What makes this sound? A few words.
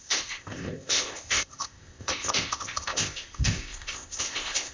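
spice jar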